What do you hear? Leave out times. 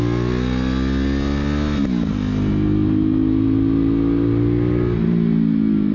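KTM RC sport bike's single-cylinder engine accelerating under way.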